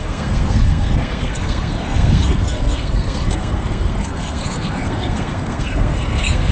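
Birds chirping in many short, quick rising and falling calls, over a steady low rumble.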